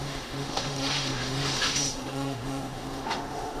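A steady low buzz that holds one pitch, dipping briefly a little past halfway.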